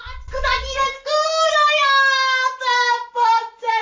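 A high-pitched voice singing, with one long drawn-out note followed by a run of short sung syllables. A low rumble comes at the start, before the singing begins.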